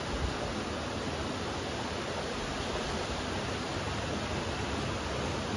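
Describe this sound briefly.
Steady rain falling, an even hiss with no breaks.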